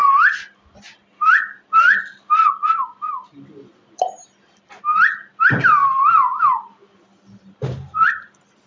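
Indian ringneck parakeet whistling: a long swooping note, then short rising notes and warbling runs of up-and-down whistles, in several phrases with pauses between them.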